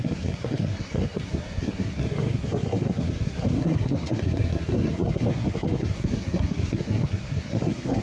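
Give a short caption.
Moving air, most likely from a room fan, buffeting the microphone.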